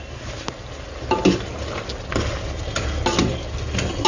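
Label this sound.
ladle and pot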